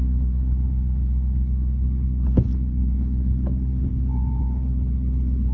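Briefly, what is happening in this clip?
Lamborghini Urus S twin-turbo V8 idling steadily with a low, even hum.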